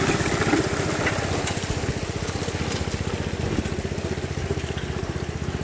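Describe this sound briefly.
Small gas engine at a gold-prospecting trommel running steadily with a fast even beat, with water spraying and washing through the trommel.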